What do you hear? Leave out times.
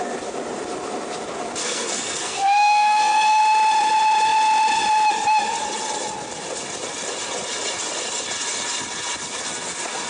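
Steam locomotive running along the line, with a steady rumble and clatter heard close up from its footplate.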